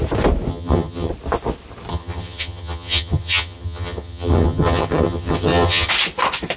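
Rustling and crinkling of a Kmart air mattress being pushed and smoothed into place by hand, in irregular patches of short crackles that are busiest about four and a half to five and a half seconds in.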